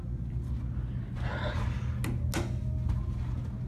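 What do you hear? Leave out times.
Schindler 330A hydraulic elevator at the landing, its doors starting to work.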